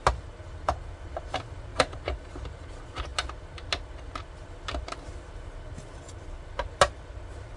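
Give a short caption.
The ZTE MC801A1 router's plastic casing being handled and its vented top cap pressed back into place.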